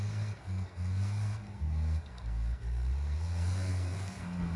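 Mitsubishi Pajero 4x4's engine working hard off-road. It revs in bursts, and the throttle drops off and comes back on several times as it pushes through the scrub.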